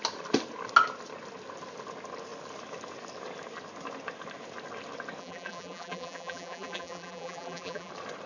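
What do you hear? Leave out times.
Squid and potato stew boiling in a stainless steel pot, a steady bubbling.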